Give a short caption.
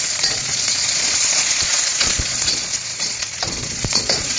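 Shallots, garlic, chillies and tomato sizzling in hot oil in a stainless-steel wok, stirred with a slotted metal spatula that clicks and scrapes against the pan.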